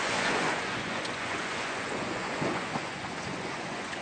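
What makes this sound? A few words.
water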